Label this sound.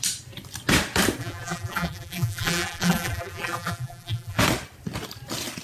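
plastic bottle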